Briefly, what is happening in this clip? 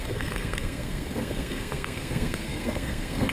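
Footsteps on a sandy path with a low rumble of wind and movement on the camera's microphone, and faint scattered ticks.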